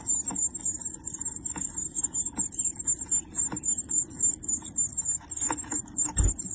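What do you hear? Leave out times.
Tit nestlings begging: a continuous chorus of rapid, high-pitched cheeps while a parent feeds them. Light knocks and scrabbling come from inside the wooden nest box.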